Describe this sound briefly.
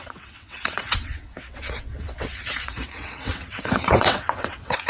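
Stickers being peeled off a paper backing sheet and the glossy sticker sheets rustling and crinkling as they are handled, in uneven runs of short crackles and rustles.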